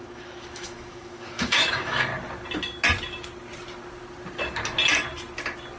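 Scattered clanks and knocks, some with a brief metallic ring, as exercise equipment is handled and set down on the floor, over a steady low hum.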